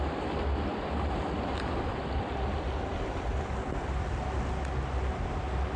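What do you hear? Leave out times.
Trout stream rushing steadily over rocky riffles.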